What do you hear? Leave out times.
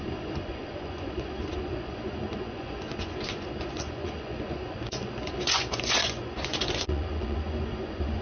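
Paper sticker flakes rustling and crinkling as they are handled and shuffled.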